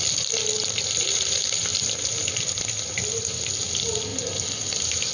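Cumin seeds and chopped garlic sizzling in hot oil in a steel pressure cooker, a steady hiss with scattered small crackles and pops as the cumin splutters.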